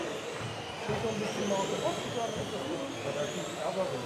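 The electric motors of 2WD RC race cars whine as they run, the high pitch rising and falling as they accelerate and slow. Hall chatter sits underneath.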